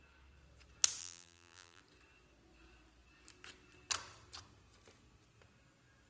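Bead-studded floam slime squeezed and stretched by fingers, giving sharp sticky pops and crackles, two loud ones about one and four seconds in, with smaller clicks between.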